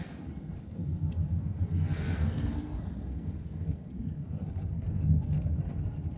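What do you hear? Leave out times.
A car driving in town traffic, heard from inside: a steady low engine and road rumble.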